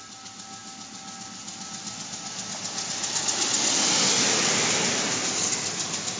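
Sri Lanka Railways Class M8 diesel locomotive and its coaches approaching and passing close by, the engine running and the wheels clicking rapidly over the rails. The sound grows to its loudest about three and a half to four and a half seconds in as the locomotive goes past, then eases a little.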